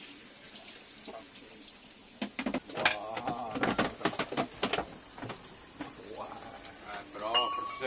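Clinks of cutlery and a dish as a salad bowl with serving forks is handled, with a person's voice from about two and a half seconds in and again near the end.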